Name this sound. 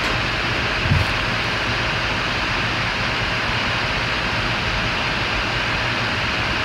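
room tone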